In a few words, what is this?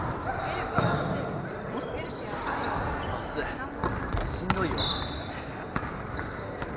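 volleyball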